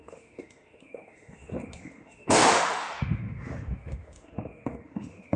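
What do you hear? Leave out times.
New Year's fireworks going off: four loud bangs, each trailing off in a long echo.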